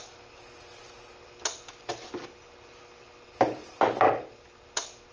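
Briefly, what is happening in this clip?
Scattered sharp knocks and taps on a plywood board and wooden work table as a beaver hide is pulled out and tacked down.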